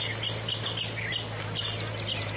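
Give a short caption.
A bird calling.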